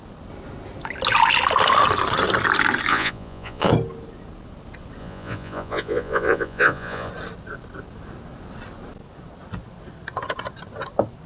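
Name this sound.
pouring water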